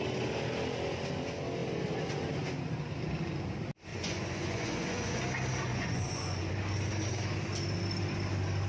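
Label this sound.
vehicle engine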